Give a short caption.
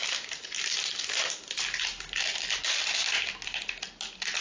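Plastic wrapper of a Corny hazelnut muesli bar being opened and crinkled by hand.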